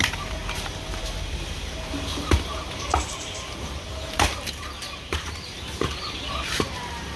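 Axe chopping firewood on the ground: about seven sharp strikes at an irregular pace, the loudest three in the middle.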